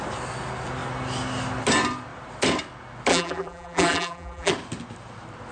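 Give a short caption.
A hammer pounding a blender's electric motor through a thick towel.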